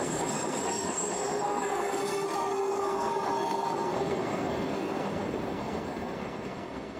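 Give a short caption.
CSX freight train's cars rushing past at speed, wheels clattering over the rails.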